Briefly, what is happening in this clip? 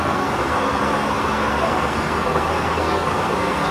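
Steady low rumble of nearby road traffic, with faint voices in the background.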